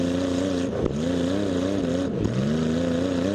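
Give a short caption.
Demolition derby car's engine blaring through short open exhaust stacks that stick up through the hood.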